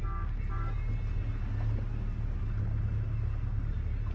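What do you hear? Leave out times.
Motorboat engine running steadily under way, with wind and water noise on the microphone.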